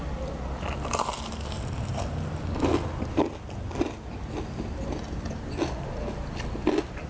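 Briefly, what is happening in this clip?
Close-miked crunching and chewing of crispy deep-fried tofu (tahu garing).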